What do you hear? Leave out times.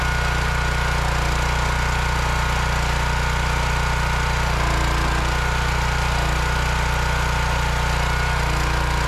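Small petrol engine of a hydraulic log splitter running steadily at constant speed.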